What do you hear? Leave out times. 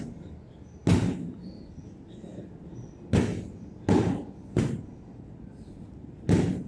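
Boxing-glove punches landing on a hanging heavy bag.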